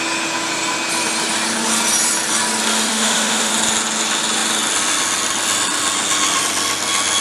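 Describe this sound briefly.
Bandsaw running, its blade cutting a curved line through a sheet of plywood: a steady hiss of the cut over a low, even motor hum.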